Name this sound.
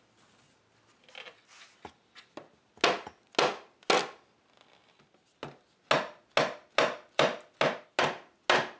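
mallet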